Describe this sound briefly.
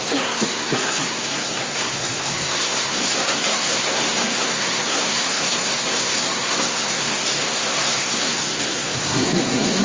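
Hail and heavy rain pelting down: a dense, steady clatter of many small impacts, slowly growing louder.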